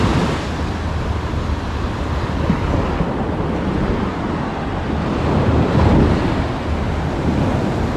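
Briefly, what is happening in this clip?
Small waves breaking and washing up a sandy beach, with wind buffeting the microphone.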